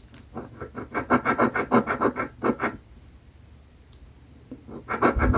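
A quarter scraping the latex coating off a scratch-off lottery ticket in quick back-and-forth strokes. There is a run of about two and a half seconds, then a shorter burst of scratching near the end.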